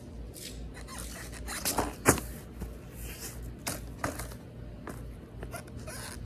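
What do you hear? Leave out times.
Skateboard being popped and flicked for kickflip attempts on grass: sharp knocks of the board's tail and wheels hitting the ground and shoes landing, with shoes scraping on the grip tape.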